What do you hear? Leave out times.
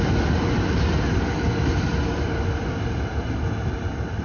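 Two CC 206 diesel locomotives and their train running past, the rumble slowly fading as they draw away.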